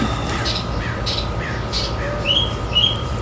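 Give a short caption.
A small bird chirping, with a few faint notes early.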